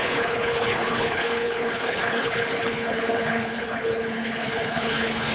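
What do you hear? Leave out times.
PKP Cargo ET22 electric locomotive hauling a train of Talbot-type hopper wagons past: a steady rumble of wagon wheels on the rails, with a steady whine held through most of it.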